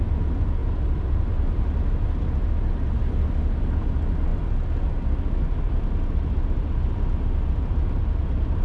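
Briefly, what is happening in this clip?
Steady low rumble of road and engine noise inside a car's cabin while it drives at speed.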